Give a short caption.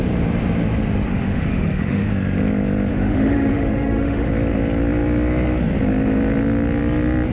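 Honda CRF150RB dirt bike's single-cylinder four-stroke engine running under way, its pitch rising and falling again and again with the throttle.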